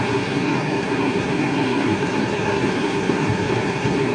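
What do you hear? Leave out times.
Swollen, muddy Trishuli River in flood, rushing steadily.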